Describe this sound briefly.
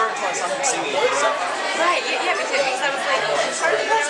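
Many people talking at once, overlapping conversation and chatter filling a room, with no tune being played.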